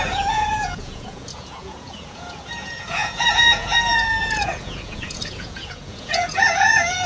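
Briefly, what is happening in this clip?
Roosters crowing.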